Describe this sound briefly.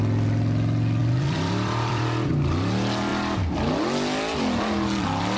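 Formula Offroad buggy's engine running at high revs.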